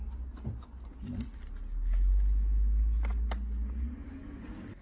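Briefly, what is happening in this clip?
Small Phillips screwdriver backing screws out of a Dell Inspiron 15 5000's plastic bottom case.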